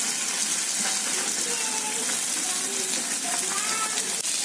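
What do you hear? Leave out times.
Small whole fish sizzling steadily in hot oil in a black iron pan over a wood fire, with a metal spatula turning them.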